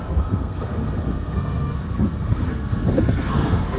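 Boeing 737 jet airliner's engines at takeoff power as it lifts off and climbs. A low rumble grows louder, with a whining tone that slowly falls in pitch.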